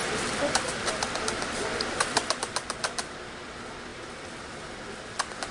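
Corgi puppies scuffling on a fabric play tunnel and floor mats: rustling, with a quick run of sharp clicks and taps from about half a second in, and a few more clicks near the end.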